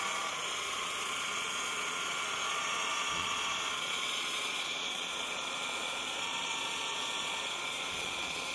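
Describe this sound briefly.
Surface grinder's abrasive wheel grinding a metal block and throwing sparks.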